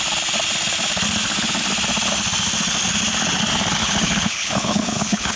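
Handheld electric drill with a paddle mixer running steadily, churning polymer-modified repair mortar (SikaTop 123 Plus) in a plastic bucket to bring it to a workable consistency. The motor dips briefly about three-quarters of the way through.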